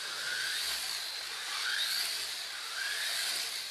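Two Pioneer slot cars, a '67 Camaro and a '68 Mustang, racing around the track, their small electric motors whirring with a whine that rises and falls in pitch about once a second.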